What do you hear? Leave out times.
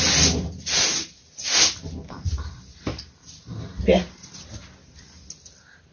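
Short straw hand broom sweeping a tiled floor.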